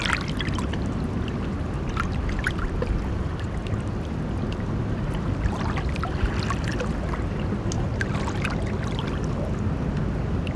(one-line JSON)
{"title": "淡水河, Bali Dist., New Taipei City - River Sound", "date": "2012-07-08 16:06:00", "description": "River Sound, Traffic Sound\nZoom H4n +Rode NT4", "latitude": "25.12", "longitude": "121.46", "altitude": "5", "timezone": "Asia/Taipei"}